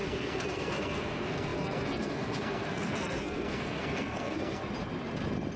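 Vintage ČSD diesel railcars, an M152.0 and then an M131.1, passing close by: a steady rumble of engines and wheels, with scattered clicks of the wheels over the rail joints.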